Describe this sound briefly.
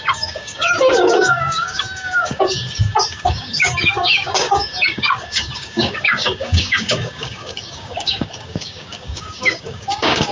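A flock of chickens clucking and calling, with three longer drawn-out calls standing out.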